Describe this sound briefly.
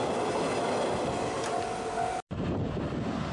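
Level-crossing alarm ringing steadily while an electric commuter train moves off, its motor whine rising in pitch.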